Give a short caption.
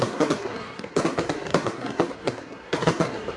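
Aerial fireworks bursting in a rapid barrage.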